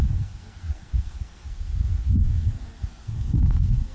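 Wind buffeting the microphone: a low, uneven rumble that swells and drops in gusts.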